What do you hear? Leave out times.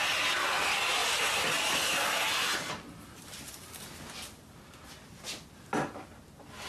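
Siegley StS #7 jointer plane taking full-length shavings off a straight-grained pine board.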